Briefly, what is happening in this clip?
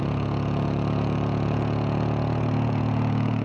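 2021 Husqvarna 701 Supermoto's single-cylinder four-stroke engine running under way through a Wings aftermarket exhaust with baffle and spark arrestor. The engine note is mostly steady.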